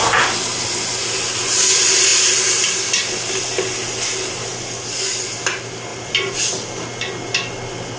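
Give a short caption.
Blended tomato sizzling in hot oil in a metal pot.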